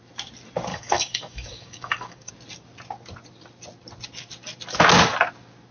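A roast turkey carcass being pulled apart by hand in a disposable aluminium foil pan: scattered small clicks and rustles of foil and tearing meat, with one much louder crackle near the end.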